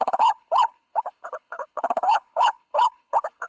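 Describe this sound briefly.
White-breasted waterhen lure call.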